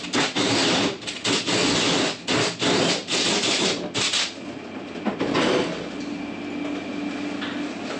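Cordless drill driving a hole saw through the wall and its spray foam insulation, cutting in short rough bursts. The cutting stops a little over halfway through, with one last short burst about a second later.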